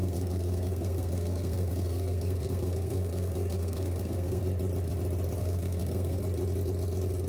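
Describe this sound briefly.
Motorcycle engine idling low and steady.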